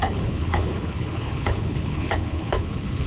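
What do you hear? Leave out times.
Cleaver chopping roast duck on a thick round chopping block.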